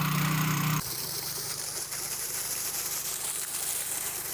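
A small gasoline-engine water pump running, its pitch rising just before the sound changes abruptly about a second in. Then water and Orbeez gush from a hose into the water-filled dump-truck bed, a steady hiss with the engine still running faintly beneath it.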